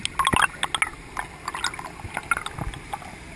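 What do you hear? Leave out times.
Underwater sound picked up by a camera in its housing during a freedive: scattered clicks and knocks over a low rush of water.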